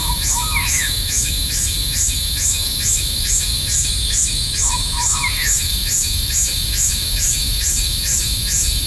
Beitou, Taipei - Morning
Morning in the park, Sony PCM D50 + Soundman OKM II
台北市 (Taipei City), 中華民國, 22 June 2012